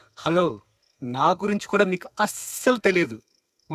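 Film dialogue: a man speaking, with faint cricket chirping heard in the pauses between his phrases.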